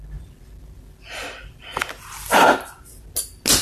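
A breathy sigh about two and a half seconds in, then small clicks and a sharp knock near the end, from a handheld phone camera being handled and moved.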